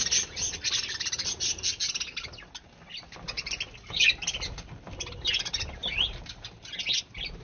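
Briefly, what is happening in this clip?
A flock of budgerigars chattering.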